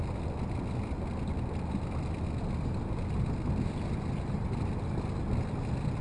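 Motorboat engine running steadily while the boat is under way, a constant low drone with rushing noise over it.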